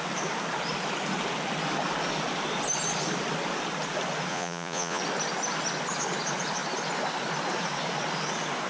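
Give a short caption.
Small creek running steadily over rocks, an even rush of water, with a few faint high chirps.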